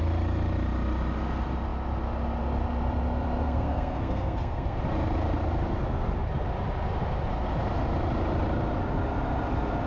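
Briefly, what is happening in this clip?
Honda Monkey 125's single-cylinder four-stroke engine under way on the road.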